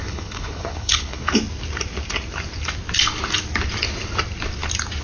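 Close-miked chewing of creamy fettuccine Alfredo: wet mouth smacks and short clicks, with sharper clicks about one and a half seconds in and again after three seconds.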